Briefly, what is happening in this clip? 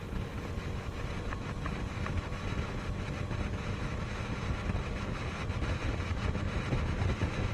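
Motorboat engines running steadily at speed, heard from aboard a moving boat.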